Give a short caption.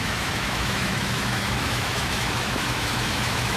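Steady hiss and patter of falling water, even throughout.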